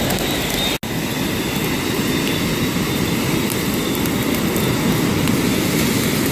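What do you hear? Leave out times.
Campfire of dry palm fronds and branches burning.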